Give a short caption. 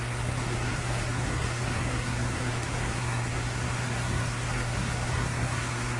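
Steady low hum under an even hiss, with no other sound: a constant background noise floor.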